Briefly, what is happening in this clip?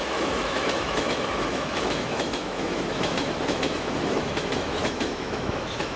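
Metro trains running on open-air surface tracks, two of them passing each other, with the steady rumble and repeated clatter of wheels over rail joints.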